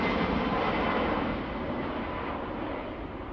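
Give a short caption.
Four Rolls-Royce Trent 500 turbofans of an Airbus A340-600 at take-off power passing overhead.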